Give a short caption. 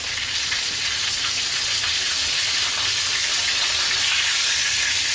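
Breaded pork chops frying in hot grease in a pan: a steady sizzle.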